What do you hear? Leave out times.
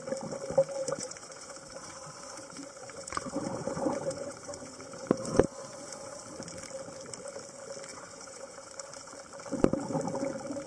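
Scuba regulator breathing recorded underwater.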